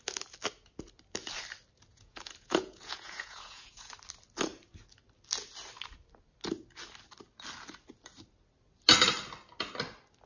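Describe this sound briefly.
Hands squishing, pressing and stretching bubbly green slime, with crackling pops of air bubbles and sticky squelches coming in irregular clusters.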